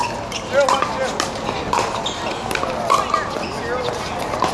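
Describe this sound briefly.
Pickleball paddles hitting a hard plastic ball again and again, as sharp clicks, both on this court and on neighbouring courts, over the voices of players and spectators talking.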